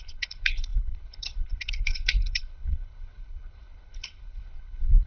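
Computer keyboard keystrokes: quick clicking in two short runs, then a single click about four seconds in, over a low electrical hum.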